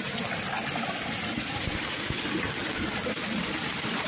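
Small waterfall pouring into a rocky pool: a steady rush of water, with a few faint knocks and one sharper click near the end.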